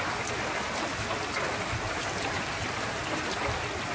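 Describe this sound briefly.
Steady rain falling on a lake's surface, heavy enough that the drops raise bubbles: an even hiss of many drops hitting the water, with faint scattered individual drop ticks.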